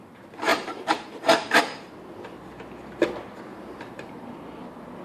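Stainless steel tracking gauge parts scraping against each other as they are handled: four short scrapes over about a second, then a single sharp click and a few faint ticks.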